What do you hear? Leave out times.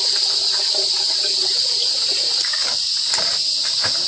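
Steady high-pitched insect chorus, with scattered light clicks and knocks.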